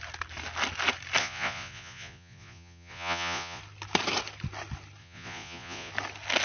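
Dry field-corn husks and leaves crackling and tearing in irregular bursts as ears on the stalk are husked by hand with a pointed wooden husking peg.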